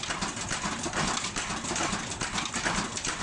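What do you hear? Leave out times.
Old Ruston Hornsby horizontal single-cylinder stationary diesel engine running steadily, its heavy flywheel turning, with a rapid, even metallic clatter.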